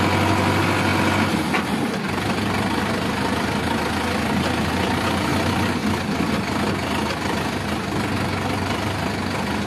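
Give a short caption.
Sonalika DI 750 tractor's diesel engine running steadily while the tractor is driven, heard from the driver's seat.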